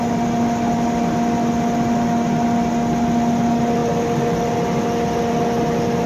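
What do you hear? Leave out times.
Cummins KTA50-G8 16-cylinder diesel generator engine running steadily, a loud drone with a few steady tones.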